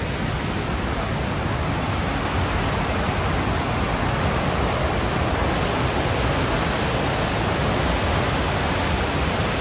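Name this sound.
river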